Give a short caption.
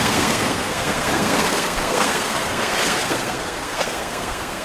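Ocean surf.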